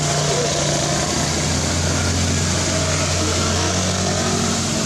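Motor vehicle engine running steadily close by, a low hum whose note shifts lower about one and a half seconds in.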